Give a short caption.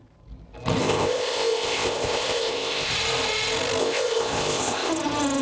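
Hammer drill boring into a concrete floor with a masonry bit.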